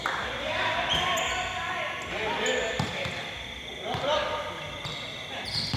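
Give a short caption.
Basketball being bounced and shot during a pickup game, the ball thudding on the hard court now and then, with players calling out and talking throughout.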